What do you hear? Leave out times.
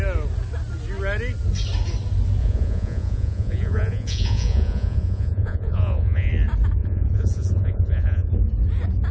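Two slingshot ride riders screaming and laughing in bursts through the launch, over a steady loud low rumble.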